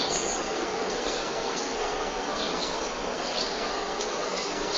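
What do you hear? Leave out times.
Small birds chirping, short quick calls scattered irregularly throughout, over a steady background hum of outdoor noise.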